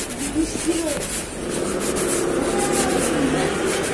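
A motor scooter running as it rides along a cobbled lane toward the listener, over a continuous rubbing, scraping street noise.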